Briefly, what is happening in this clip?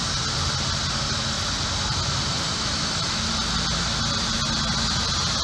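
Steady outdoor pond-side ambience: an even hiss strongest in a high band, over a faint low hum, with no distinct events.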